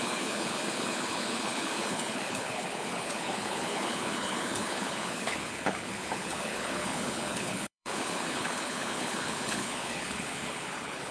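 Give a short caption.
Air blower forcing air into a charcoal forge: a steady motor whine over rushing air.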